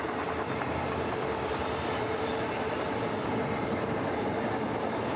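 Intermodal freight train's container and trailer cars rolling past: a steady, loud rumble of steel wheels on rail, with a faint steady high tone running through it.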